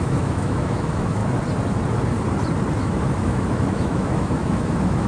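Steady low outdoor rumble, with no distinct events standing out.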